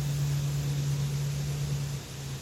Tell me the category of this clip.
Soundscapes > Nature